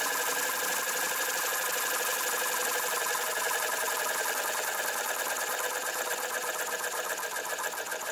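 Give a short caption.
Small brass twin-cylinder high-speed model marine steam engine running fast on wet steam: a rapid, even mechanical clatter with a steady hiss of steam escaping from the untightened gland around the piston valve.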